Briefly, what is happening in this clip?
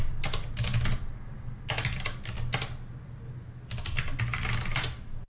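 Typing on a computer keyboard in three quick runs of keystrokes.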